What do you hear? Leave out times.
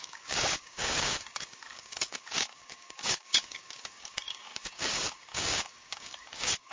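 Workshop handling noise: scattered clicks, knocks and scrapes as deer antlers, wooden boards and metal brackets are moved and fitted.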